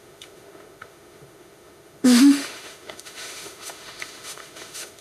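Wet mouth sounds of someone eating soft, creamy durian flesh: scattered small smacks and clicks of chewing and lips. About one and a half seconds in there is a short, loud, breathy voiced sound, like an "mm" or a sniff.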